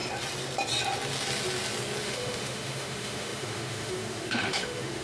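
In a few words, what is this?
frying onions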